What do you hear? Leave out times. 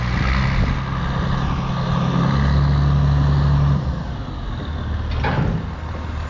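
Diesel engine of a front-end loader running hard under load as it pushes a steam locomotive, a steady loud drone.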